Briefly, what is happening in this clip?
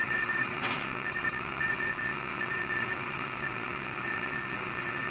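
Morse code (CW) received on shortwave around 14 MHz, in the 20-metre amateur band, played by a smartphone software-defined radio app.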